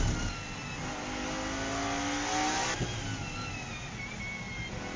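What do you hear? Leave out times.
Lamborghini Huracán Super Trofeo EVO2's naturally aspirated V10, heard from inside the cockpit at racing speed.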